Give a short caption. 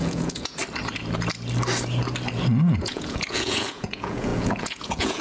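Close-miked eating of a seafood steamboat: chewing, smacking and slurping of broth from a wooden spoon, with the clicks and scrapes of spoon and chopsticks.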